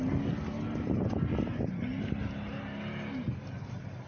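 Off-road race truck engine running hard along the course, its pitch rising and falling over a rough, steady rumble.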